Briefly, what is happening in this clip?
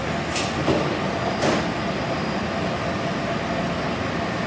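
Steady background rumble of a commercial kitchen with a few short clatters of kitchenware.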